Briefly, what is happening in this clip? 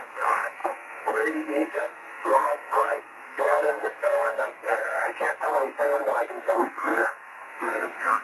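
A distant station's voice coming in over an amateur radio receiver's speaker on a 10 GHz link: narrow, thin-sounding speech with a little hiss, spoken in stretches with short pauses. The words are hard to make out, typical of a microwave signal scattered off rain.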